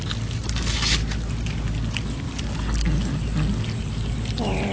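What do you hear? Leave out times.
Several cats eating cooked rice off a wooden plank: many small wet chewing and smacking clicks over a low steady background rumble.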